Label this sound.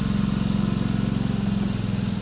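utility vehicle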